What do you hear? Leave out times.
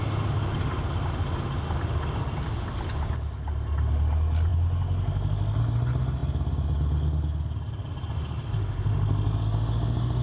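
Scania R580's 16.4-litre V8 diesel on an open-pipe exhaust, heard from inside the cab while driving. The note climbs under acceleration and drops back several times as the truck works through its gears.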